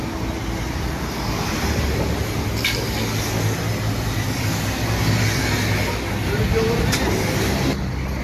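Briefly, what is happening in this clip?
Road traffic.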